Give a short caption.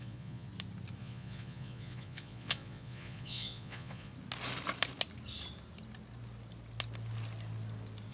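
Small wood fire of split kindling and charred wood crackling with scattered sharp pops. A few times, rustling and scraping as more charred wood is laid on the fire.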